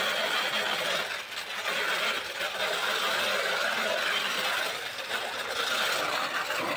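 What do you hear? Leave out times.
Plastic toy tanker truck rolled across a tile floor, its plastic wheels and body giving a steady clattering rattle.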